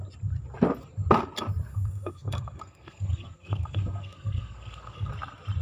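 River water sloshing around a small boat, with two loud swishes about half a second in, then a spinning reel being cranked in a fast rhythmic whir as a casting lure is wound back in.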